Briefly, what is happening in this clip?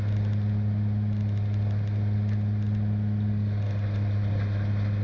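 John Deere tractor running a straw blower that shreds baled hay and blows it out a chute. It makes a loud, steady mechanical hum with a rushing noise on top, unchanging throughout.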